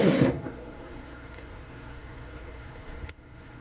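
Behringer Strat-style electric guitar through an amplifier: a played chord is cut off about half a second in, leaving a steady amplifier hiss. A single sharp click comes about three seconds in.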